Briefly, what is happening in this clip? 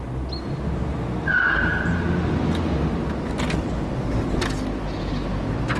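A passing road vehicle.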